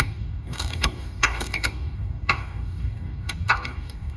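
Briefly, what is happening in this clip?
Socket ratchet clicking in short, uneven runs as a bolt with flats filed on its sides is worked into a tight threaded hole to chase powder coat out of the threads, over a steady low hum.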